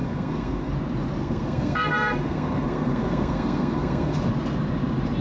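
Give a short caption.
Steady road and traffic noise from a car on the move, with a single short vehicle horn honk late on.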